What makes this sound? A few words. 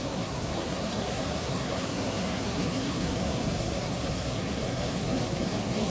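ocean waves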